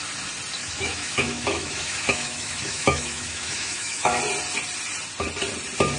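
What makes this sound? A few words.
stir-frying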